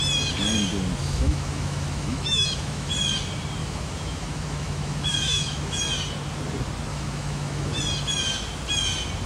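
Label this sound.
bird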